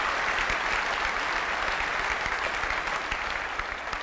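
Large audience applauding, a dense patter of many hands clapping that tapers off toward the end.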